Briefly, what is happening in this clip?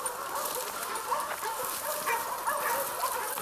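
Hog-hunting bay dogs barking and baying, several voices overlapping, a sign they are holding a wild hog at bay. Brush crackles and snaps with scattered short clicks as someone pushes through the woods.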